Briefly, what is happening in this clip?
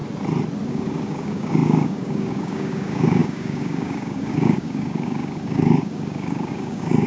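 Domestic cat purring softly and steadily.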